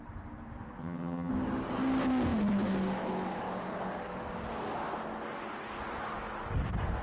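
McLaren 650S GT Sprint's twin-turbo V8 race engine accelerating hard past and away, loudest about one and a half to four and a half seconds in, its pitch dropping as it goes by. A steadier engine note comes in near the end.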